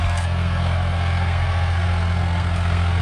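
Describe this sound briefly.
Diesel tractor engine running steadily under load, a low drone that holds one pitch throughout.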